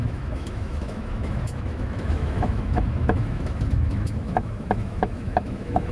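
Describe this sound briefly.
Meat cleaver chopping roast beef on a round wooden chopping block.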